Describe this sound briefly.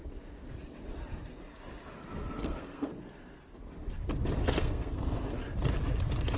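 Mountain bike being ridden fast down a rough dirt trail: wind buffeting the microphone, tyre rumble and frequent knocks and rattles of the bike over bumps. Short high squeals come now and then.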